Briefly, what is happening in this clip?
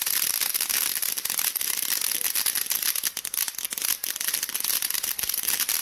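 Ground fountain firework spraying sparks.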